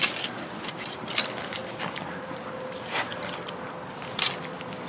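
Metal fittings and buckles of a guide dog's harness jingling and clicking a handful of times as the harness is handled on the dog.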